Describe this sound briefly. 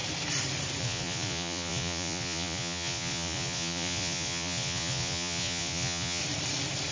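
Pabda fish sizzling steadily in hot oil in a frying pan.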